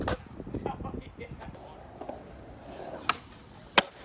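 Skateboard on concrete: a sharp clack of the board just after the start, then the wheels rolling with a low rumble. There is another click a little after three seconds and a loud crack at the very end.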